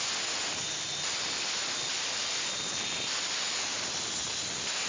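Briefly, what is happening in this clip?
Glass-bottle forming machine (IS machine) running: a loud, steady rushing noise with a constant high hiss.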